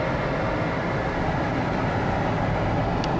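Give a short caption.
Inside a slowly moving vehicle: steady engine and road noise.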